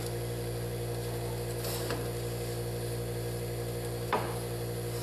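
A steady low hum made of several held pitches, from a running machine in the room. About four seconds in there is one sharp click, from hands handling the soldering iron's plastic housing and its wires.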